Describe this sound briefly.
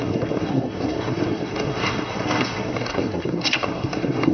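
Wind buffeting the microphone over the rumble of a vehicle driving along a sandy dirt track, with a few short knocks and rattles.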